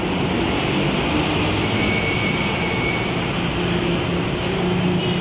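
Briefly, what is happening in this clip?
Steady traffic rumble of a busy street, with indistinct voices mixed in.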